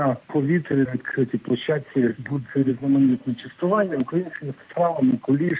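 A man speaking continuously over a telephone line, his voice thin and narrow, with the high end cut off.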